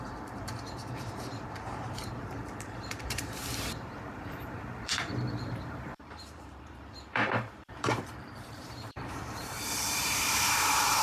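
Small metal lighter parts handled on a workbench, with faint ticks and three sharp clicks, then a steady hiss starting about nine and a half seconds in.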